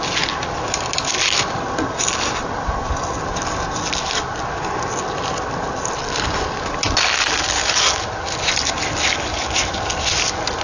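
Irregular rustling and crunching as something is handled, in short bursts, with the longest and loudest stretch about seven seconds in.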